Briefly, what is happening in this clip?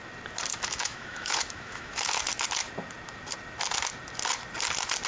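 Shengshou Mr. M magnetic 3x3 speedcube being turned by hand.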